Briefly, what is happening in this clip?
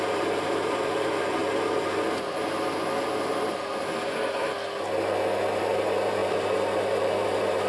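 Small metal lathe running and turning a metal shaft, a steady motor hum under the noise of the cut.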